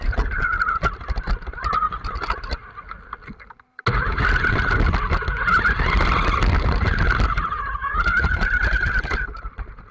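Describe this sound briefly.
Onboard sound of a WLtoys electric RC buggy driving over rough wet ground: the motor and gears whine, rising and falling with the throttle, over a rumble from the tyres and chassis.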